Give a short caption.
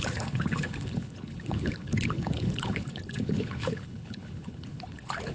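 Sea water sloshing and splashing around people wading chest-deep, with irregular small splashes and knocks.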